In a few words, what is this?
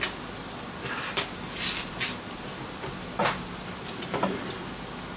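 soldering work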